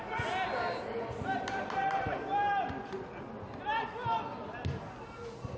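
Players shouting and calling to each other across a Gaelic football pitch in live play, with a few sharp thuds around one and a half seconds in and again near the end.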